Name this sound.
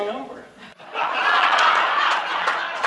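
audience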